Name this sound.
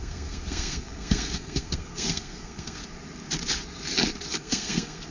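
footsteps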